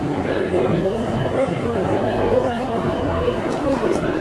Soundscapes > Other
parents' meeting at a school
A parents' meeting at their children's school on a Friday evening in Lyon. Recorded with a ZOOM H4N pro
child, professor